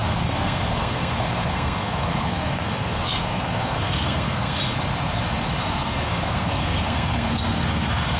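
Insects chirring steadily in a high, even drone over a low rumble, with a few faint short chirps about three to four and a half seconds in.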